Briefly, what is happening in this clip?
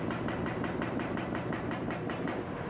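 Hydraulic breaker on a Cat 336F excavator hammering concrete in rapid, steady blows over the excavator's diesel engine running.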